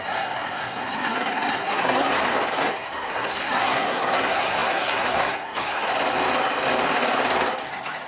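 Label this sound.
wood lathe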